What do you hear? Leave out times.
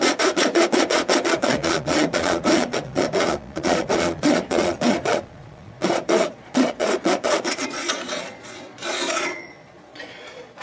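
Thin hand saw cutting wood at the neck joint of a Martin D-41, undercutting the neck heel for a neck reset, in quick short back-and-forth strokes.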